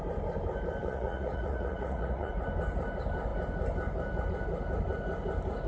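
Diesel-electric locomotive engines running steadily as the GMTX 2663 road-switcher and a second locomotive creep slowly along the track, with a faint steady high whine over the rumble.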